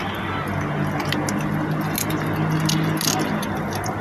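A dog chewing and biting meat scraps, with a few short sharp clicks spread through, over a low steady hum.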